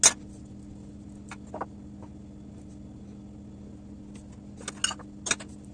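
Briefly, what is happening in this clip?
Light clicks and clatter of kitchen utensils handled on a countertop, with short scraping patches as a pizza cutter wheel runs through rolled dough, over a steady low hum.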